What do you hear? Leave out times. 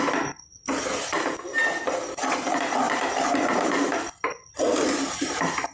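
A spatula scraping and knocking against a non-stick frying pan in irregular strokes, stirring a thick sesame, peanut and jaggery mixture. A faint high whine comes and goes behind it.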